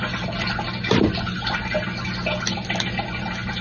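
Scissors cutting paper into raffle tickets, with a loud double knock about a second in and a couple of light clicks a little later.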